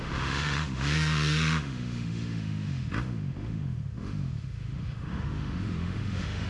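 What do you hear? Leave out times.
Racing dirt bike engines revving hard and shifting as riders pass at speed, the pitch climbing and dropping again and again through the gears.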